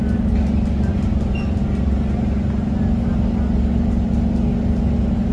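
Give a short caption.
Cabin sound of a Kawasaki C151 MRT train slowing into a station.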